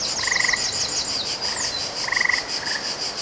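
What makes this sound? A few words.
frog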